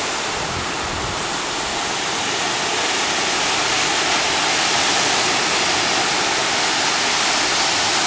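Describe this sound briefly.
Ocean surf breaking and washing up a sandy beach: a steady rush of whitewater that swells and eases slowly, with a few brief low thumps on the microphone.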